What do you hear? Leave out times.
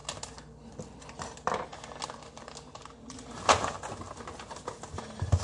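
Paper cookie-mix pouch crinkling and crackling as it is handled and opened, in many small irregular clicks.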